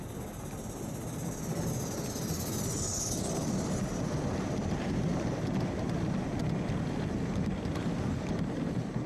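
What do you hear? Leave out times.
Steam locomotive working.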